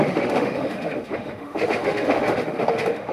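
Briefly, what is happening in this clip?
Rocla electric reach truck working.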